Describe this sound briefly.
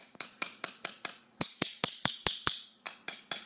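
Hammer tapping a metal Torque Lock structural staple into holes across a crack in a pool's concrete wall.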